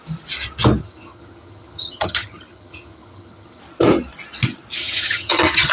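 Tarot cards being handled on a cloth-covered table: scattered light taps and rustles of the deck, then a quick run of card slaps and slides near the end as cards are laid down on the spread.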